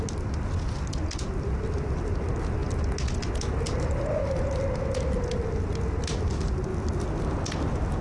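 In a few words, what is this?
campfire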